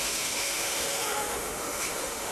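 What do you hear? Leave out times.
Loaded steel coal wagons of a long freight train rolling slowly past close by, their wheels grinding and squealing on the rails.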